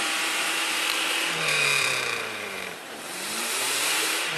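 UAZ off-roader's engine revving as it spins its wheels, stuck in wet snow. The engine pitch holds steady at first, then sinks, climbs again about three seconds in, and sinks once more near the end.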